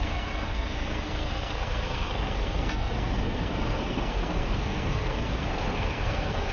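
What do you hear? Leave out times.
Mercedes Actros 2548's 12.8-litre straight-six diesel idling steadily, a low, even hum.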